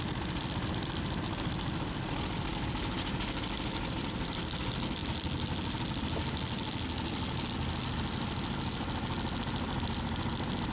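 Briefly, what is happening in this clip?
Motorcycle engine running steadily while riding at road speed, with an even rush of wind and road noise over the bike-mounted camera.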